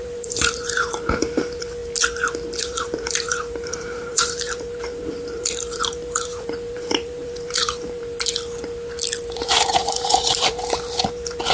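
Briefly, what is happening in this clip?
Close-miked mouth sounds of a person chewing a thick paste.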